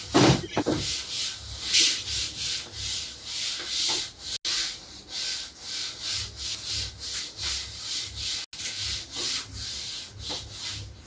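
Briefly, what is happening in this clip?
Cloth wiping a chalkboard: a quick series of rubbing strokes.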